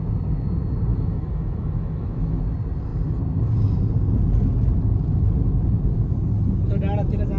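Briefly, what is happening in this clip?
Steady low rumble of a car's engine and tyres on the road, heard from inside the moving car's cabin.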